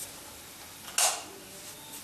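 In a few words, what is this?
sliding door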